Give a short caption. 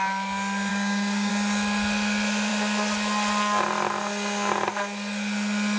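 Electric palm sander running against an epoxy-repaired wooden window sash: a steady motor hum with the rasp of the pad.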